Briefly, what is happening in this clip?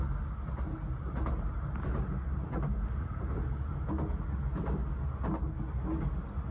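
Miniature 15-inch gauge railway carriage running along the track, heard from inside its compartment. A steady low rumble carries frequent, irregular clicks and knocks of the wheels on the rails.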